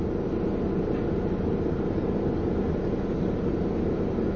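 Steady low rumble inside a car's cabin as the car sits idling in a queue.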